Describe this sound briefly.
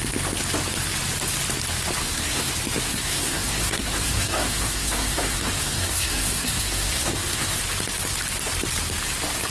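Steady rain falling, with many separate drops striking close by as sharp little ticks over an even hiss.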